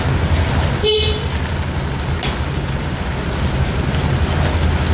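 Steady low hum of the running stove under the wok, with a brief loud toot, like a horn, about a second in and a single metal clink of a spoon against the stainless steel wok about two and a half seconds in.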